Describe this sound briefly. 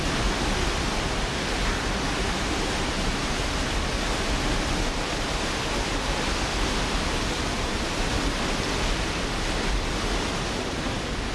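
Steady, loud rushing of churning water in the SS Badger's propeller wash, an even roar with no tones or rhythm in it.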